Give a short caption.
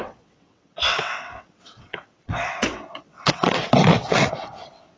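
A boy coughing and spluttering through a mouthful of dry flour.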